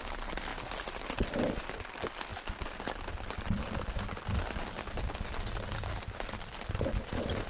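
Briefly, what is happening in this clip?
Steady rain falling on the tarp shelter overhead.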